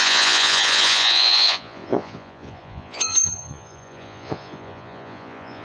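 Ryobi P235 18V quarter-inch impact driver hammering in reverse as it backs a 6-inch lag bolt out of wood, rising in pitch just before it stops abruptly about a second in. A few metal clinks follow as the steel bolts and screws are set down, one of them ringing briefly.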